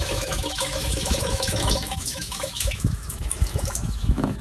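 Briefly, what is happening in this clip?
Water poured from a large white plastic container into the open top of a plastic water butt.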